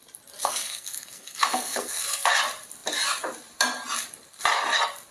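Spaghetti being stirred and tossed in a frying pan with a spatula: about six rough scraping, rustling strokes, roughly one a second.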